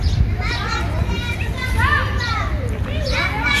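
Children's voices calling and shouting as they play, high and rising and falling in pitch, over a steady low rumble.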